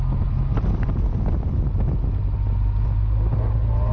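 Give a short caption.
Porsche 914-6's air-cooled flat-six running steadily at low speed, a continuous low drone heard from the open cockpit.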